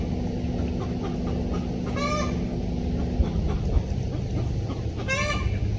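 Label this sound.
chicken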